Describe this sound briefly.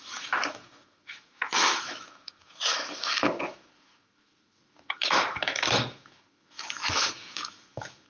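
Paper rustling and crinkling as notebook sheets are handled and turned, in about six separate bursts.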